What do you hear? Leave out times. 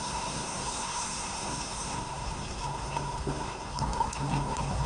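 Underwater ambience of a scuba dive.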